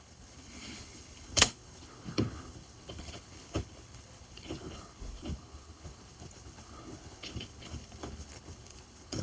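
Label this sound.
plastic parts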